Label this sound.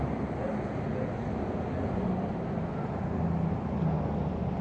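traffic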